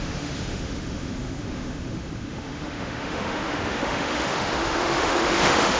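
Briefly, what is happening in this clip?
Ocean surf.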